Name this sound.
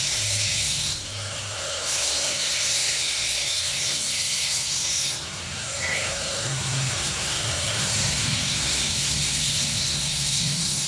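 power tool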